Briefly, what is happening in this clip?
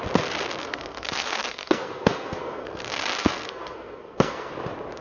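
Fireworks finale barrage: aerial shells bursting in rapid succession.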